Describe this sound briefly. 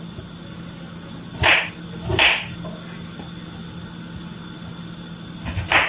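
Kitchen knife cutting through fresh ginger and knocking on a wooden cutting board.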